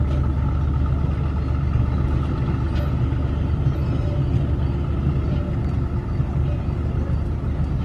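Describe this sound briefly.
Diesel engine of a small 2 ft gauge locomotive running with a low, steady rumble as it moves slowly away along the track, the sound fading gradually.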